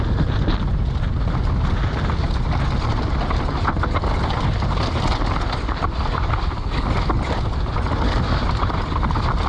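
Wind rushing over the microphone and the steady rumble of a downhill mountain bike's tyres on a dirt trail, with frequent small clicks and knocks as the bike rattles over bumps.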